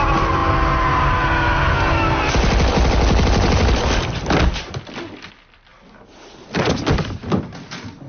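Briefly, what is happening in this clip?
A man screaming in agony over tense film score.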